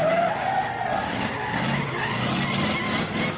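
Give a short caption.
Mercedes-Benz race truck's diesel engine revving up and down as the truck spins doughnuts, its rear tyres skidding and squealing on wet tarmac.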